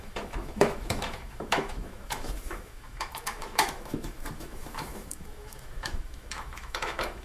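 Hand screwdriver turning screws into the back of a metal computer case, making irregular small clicks and ticks as the screws and bit catch. The screws are fastening the power supply's mounting plate to the case.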